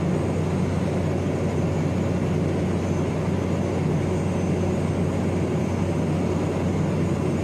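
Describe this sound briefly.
Steady, loud drone of heavy machinery running.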